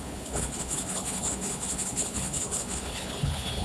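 Cake flour being sifted through a fine wire-mesh sieve, shaken in quick even strokes, about six a second, with a faint, high, scratchy hiss. The sifting stops about three seconds in, and a soft knock follows.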